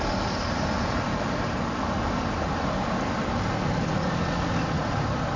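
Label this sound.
traffic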